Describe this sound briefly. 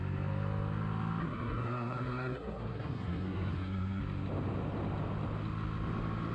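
Yamaha RX135's two-stroke single-cylinder engine pulling away and accelerating through the gears.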